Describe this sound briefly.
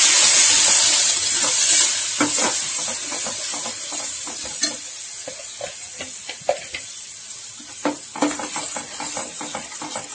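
Ground tomato and onion puree hitting hot butter in a steel pot.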